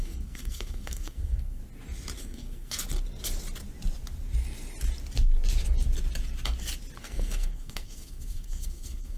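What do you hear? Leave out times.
Trading cards being handled and flipped through by hand: faint, scattered sliding and flicking of card stock.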